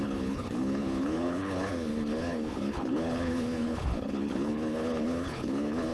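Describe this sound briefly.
Off-road motorcycle engine revving up and down over and over, its pitch rising and falling, as a dirt bike labours in deep sand.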